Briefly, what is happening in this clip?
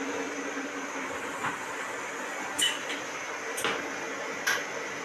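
Steady hum of workshop machinery.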